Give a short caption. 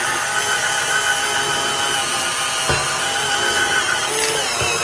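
Electric rotating facial cleansing brush running on its highest setting while pressed against the face. It makes a steady high-pitched whir whose pitch shifts slightly now and then.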